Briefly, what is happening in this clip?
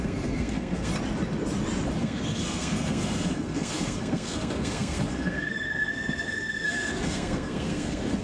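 Freight train of tank wagons and sliding-wall wagons rolling past close by, a steady loud rumble and clatter of wagon wheels over the track.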